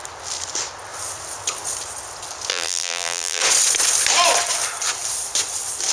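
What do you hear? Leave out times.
Armoured sword sparring: weapons striking shields and armour, with rattling mail and plate.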